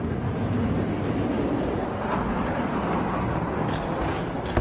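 Die-cast toy monster trucks rolling fast down a long orange plastic Hot Wheels track: a steady, loud rumbling clatter of hard wheels on the plastic track and its joints. A single sharp knock comes just before the end.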